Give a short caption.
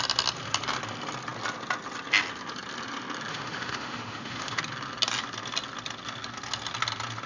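Several HEXBUG Nano Nitro vibrating robot bugs buzzing and rattling steadily as they skitter over plastic track and habitat pieces, with a dense patter of small clicks.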